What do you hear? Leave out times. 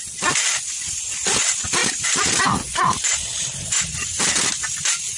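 A dog barking repeatedly, in short barks at an irregular pace.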